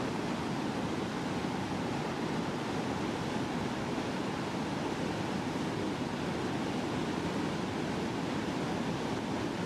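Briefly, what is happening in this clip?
Floodwater pouring over a dam spillway and crashing into the churning white water below: a loud, steady rush of water from a dam overflowing in flood.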